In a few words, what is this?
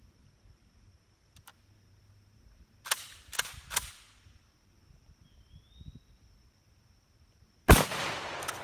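shotgun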